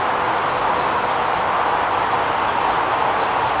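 Steady outdoor background hiss with a few faint, thin, high-pitched bird calls.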